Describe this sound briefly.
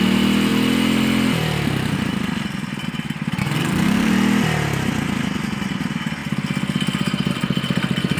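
Honda GX200 single-cylinder four-stroke engine on a long-tail (ketinting) boat-motor bracket, running out of the water with its propeller spinning in air. It is revved up and down again and again.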